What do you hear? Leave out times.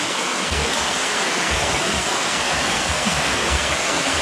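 Steady rush of water from a waterfall and the stream below it.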